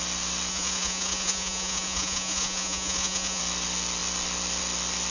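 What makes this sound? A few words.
electrical hum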